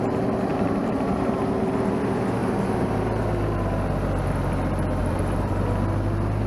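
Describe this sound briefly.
Kubota mini excavator's diesel engine running steadily close by.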